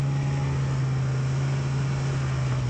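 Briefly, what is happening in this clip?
Snowmobile engine running steadily at cruising speed, its pitch nearly constant.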